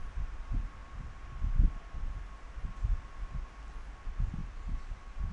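Irregular dull low thuds, one or two a second, of a stylus writing on a pen tablet, picked up through the desk by the microphone, over a faint steady high tone.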